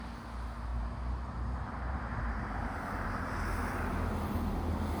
Sound effects > Vehicles
Sound of a bus passing by in Hervanta, Tampere. Recorded with a Samsung phone.
vehicle, bus, engine